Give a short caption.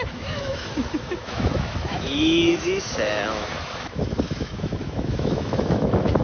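Wind buffeting the microphone and water rushing along a sailboat's hull while it sails in open water. The sound comes in several short clips that change abruptly.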